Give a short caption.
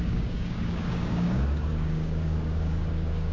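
Small open boat's motor running at low speed.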